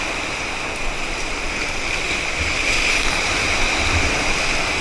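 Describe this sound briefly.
Whitewater rapids rushing around a kayak close to the microphone, a steady hiss of churning water with irregular low thumps of water and wind hitting the mic.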